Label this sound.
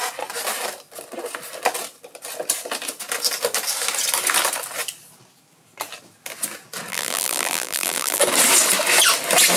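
foam packaging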